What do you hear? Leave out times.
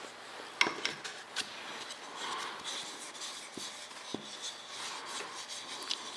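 Gloved fingers rubbing walnut oil into the inside of a small turned elm bowl: faint, uneven soft rubbing of glove on wood.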